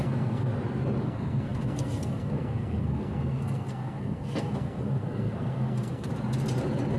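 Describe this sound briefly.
Diesel engine of an HGV lorry heard from inside the cab, running low as the lorry slows for the roundabout.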